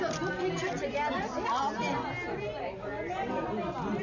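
Group of diners around a restaurant table talking over one another: overlapping conversation and chatter, with no single clear voice.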